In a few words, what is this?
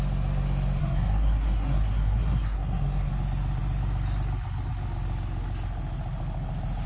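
diesel engine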